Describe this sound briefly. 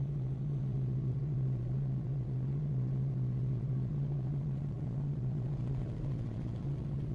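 Helicopter rotor and engine noise heard from inside the cabin: a loud, steady drone with a strong low hum, as the helicopter comes in low and slow to land.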